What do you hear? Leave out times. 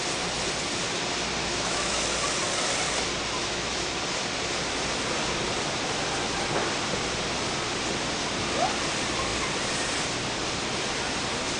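Steady running noise of packing-line machinery and conveyors, with three brief louder, hissier surges spread through the stretch.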